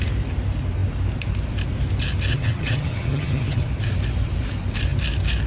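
A steel nut being threaded and spun by hand onto a freshly lathe-cut Grade 8 bolt thread: small metallic clicks and scraping, a few at first and then a quick irregular run of them from about two seconds in, over a low steady hum.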